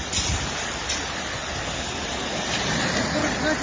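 Steady rush of small waves washing on a pebbly shore, with a low rumble. There are a couple of brief clicks in the first second and faint distant voices near the end.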